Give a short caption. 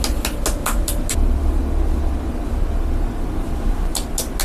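Hands patting skincare product into the face.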